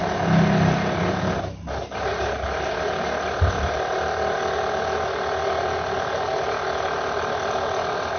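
Swan F16 electric knapsack sprayer's battery-powered pump motor running steadily, fed by wires held to the battery. It drops out briefly about one and a half seconds in, there is a short knock about three and a half seconds in, and it stops near the end.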